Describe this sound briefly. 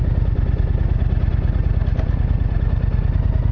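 Car engine and road rumble heard from inside the cabin while driving.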